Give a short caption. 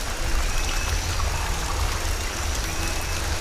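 Water ambience with a rain-like hiss over a steady deep low rumble.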